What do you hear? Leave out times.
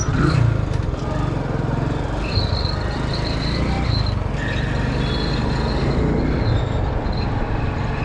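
Motorcycle ride: the bike's small engine running steadily under the rush of road and wind noise.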